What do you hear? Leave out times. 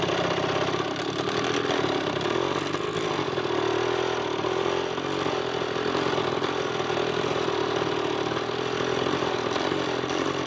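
Engine of an 'ojek galang' load-carrying motorcycle, fitted with a wooden frame, running steadily as the bike is ridden along a muddy trail, heard from the rider's seat. The note stays even throughout, dipping slightly in loudness a couple of times.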